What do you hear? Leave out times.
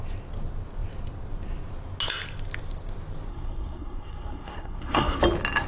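Cookware being handled.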